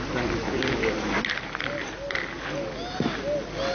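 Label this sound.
voices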